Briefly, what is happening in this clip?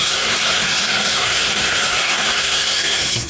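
Kitchen sink faucet running while hands are rinsed under the stream.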